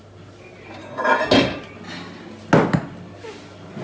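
Kitchen handling clatter as a dish of chicken is taken out of a microwave oven and put on a granite countertop: a scraping rustle about one and a half seconds in, then one sharp knock near three seconds.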